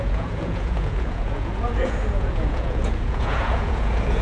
people talking in front of fried chicken takeaway, busy staff, it begins to rain
the city, the country & me: july 19, 2012
99 facets of rain
contribution for world listening day